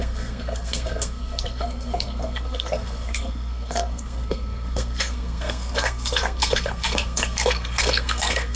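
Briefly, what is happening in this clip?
Jindo mix dog eating from a stainless steel bowl.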